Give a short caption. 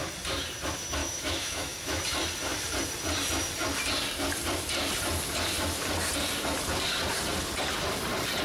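Small steam locomotive working a train as it approaches and passes close by: a regular chuff of exhaust beats that grows louder and faster as it nears, over steady hissing from steam let out low at the cylinders.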